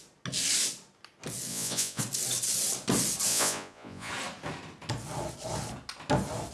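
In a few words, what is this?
ink roller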